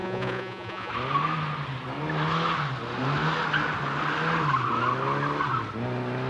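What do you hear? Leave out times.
A small hatchback rally car's engine revs up and down repeatedly as it is driven hard through tight turns.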